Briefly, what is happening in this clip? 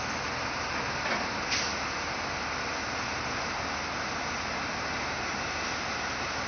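Diesel engine of an XCMG QY25K mobile truck crane running steadily at idle.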